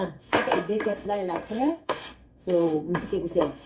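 A metal kitchen knife scraping and tapping against the rim of a small glass jar as chopped garlic is pushed off the blade. It makes a few sharp clinks of metal on glass, with a woman's voice talking around them.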